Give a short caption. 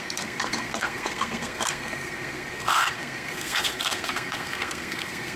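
Hard plastic Lego Bionicle parts clicking and knocking as the figure's limbs are handled and posed, with a few short rustles, over a steady faint whine.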